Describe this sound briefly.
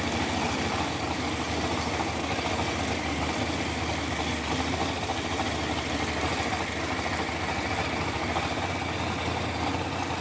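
Performance boat's engine idling as the boat moves slowly through calm water, a steady deep rumble that holds unchanged throughout.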